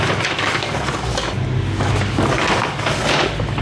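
Cardboard and stiff paper being handled: box flaps and a brown paper bag rustling and crinkling in a run of short, uneven scraping bursts.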